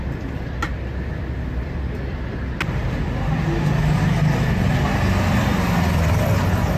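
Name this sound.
vehicle engine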